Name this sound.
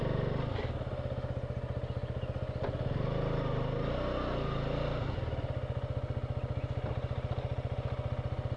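motorcycle engine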